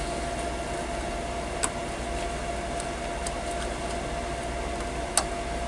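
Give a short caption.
A handful of faint, scattered clicks over a steady low hum.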